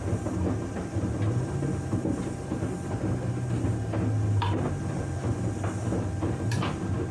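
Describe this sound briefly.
Panasonic VX6 StainMaster+ front-loading washing machine in its main wash, the drum turning with a steady low motor hum and rumble.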